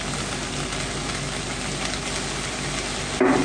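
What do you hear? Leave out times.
Ponnanganni greens sizzling steadily as they sauté in a stainless steel kadai, their own moisture frying off.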